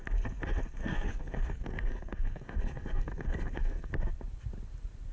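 Wind buffeting the microphone as a low, uneven rumble, with a scatter of irregular clicks and knocks over it.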